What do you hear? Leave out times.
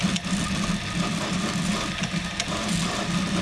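RepRap Prusa Mendel 3D printer printing at high speed (120 mm/s): its stepper motors and belts whir in quick, constantly changing runs over a steady low hum, with scattered faint ticks.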